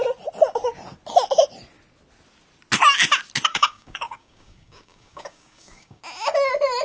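High-pitched laughter in three short bouts with pauses between, the last a quick run of 'ha-ha-ha' pulses.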